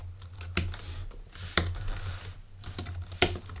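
Typing on a computer keyboard: irregular key clicks, some single and some in quick runs, with a few louder strokes.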